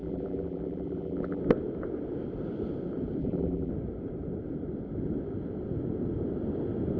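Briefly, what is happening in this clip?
Ocean surf surging and breaking over rocks: a steady, loud rush of white water, mixed with wind on the microphone.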